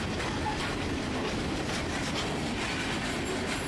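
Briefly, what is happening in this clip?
Freight train's boxcars and flatcars rolling past close by: a steady rumble of steel wheels on rail.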